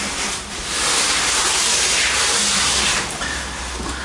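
A person settling to rest on an exercise mat: a soft, even hiss that swells about a second in and fades after about two seconds.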